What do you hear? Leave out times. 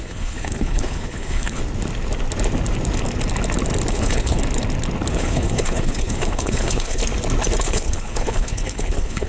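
Mountain bike riding fast over a gravel trail: wind rushes over the camera microphone, with the tyres on loose gravel and many small clicks and rattles from the bike.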